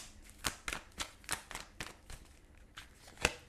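A tarot deck being shuffled and handled: a run of sharp, irregular card snaps and clicks, the loudest about three seconds in.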